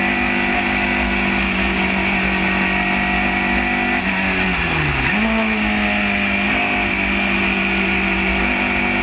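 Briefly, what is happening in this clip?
Open-wheel single-seater race car's engine at racing speed, heard from the onboard camera.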